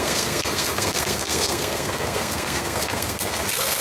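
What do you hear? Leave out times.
Soft patter of rain with light rustles and clicks of paper notes being handled.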